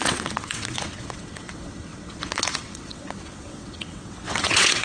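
Clear plastic snack bag of pork rinds crinkling and crackling as it is handled and turned over, in scattered crackles with a denser, louder burst near the end.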